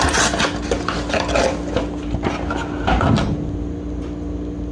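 Light clinks and knocks of utensils and small containers being handled, a quick string of short taps that stops about three and a half seconds in, leaving only a faint steady hum.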